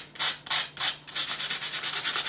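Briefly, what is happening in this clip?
800-grit sandpaper rubbed by hand in quick back-and-forth strokes over a small milled copper-clad circuit board, taking the burrs off the engraved tracks.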